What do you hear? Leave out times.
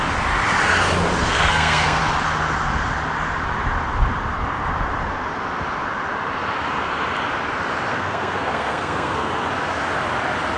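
Jet aircraft engines running steadily at a runway, with gusty storm wind buffeting the microphone in low rumbles.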